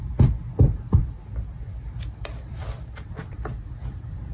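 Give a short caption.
Sharp thumps of a small dog's paws on the floor as it hops and pounces in play.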